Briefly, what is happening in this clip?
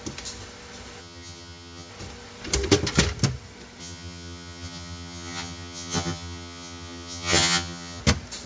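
Plastic clicks and knocks from the door bins and crisper drawers of a Samsung four-door French door refrigerator as they are lifted out, slid and snapped back into place.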